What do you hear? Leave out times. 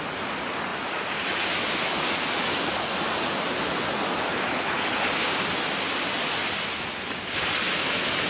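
Ocean surf breaking and washing up a sandy beach: a continuous rushing wash that swells and eases as the waves come in.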